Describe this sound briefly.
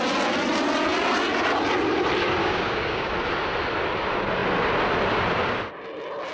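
An F-22 Raptor's twin jet engines running loud through a pass, with sweeping, phasing tones as it climbs away.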